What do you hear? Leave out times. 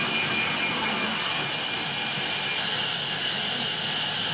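Large sawmill band saw running, giving a steady high hiss.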